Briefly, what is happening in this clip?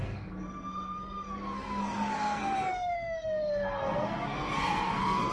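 Police car siren wailing.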